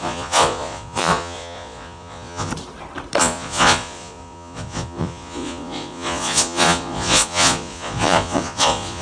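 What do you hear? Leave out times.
Fingers poking into soft, sticky glitter glue slime, each poke a short sticky click or pop. There are about five evenly spaced pokes, a pause.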